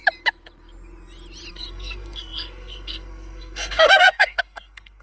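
A woman laughing hard at her own story: a few short laughs, then a mostly breathless stretch with faint squeaks, then a burst of high-pitched, quavering laughter about three and a half seconds in, and a falling squeal at the end.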